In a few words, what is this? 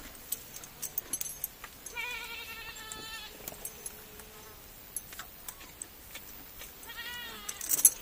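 goat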